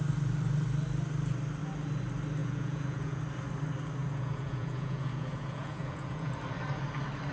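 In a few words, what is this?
vehicle engine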